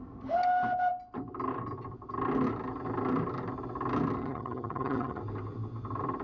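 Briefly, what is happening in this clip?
Narrow-gauge steam locomotive Palmerston running, heard from the footplate, with two short whistle blasts.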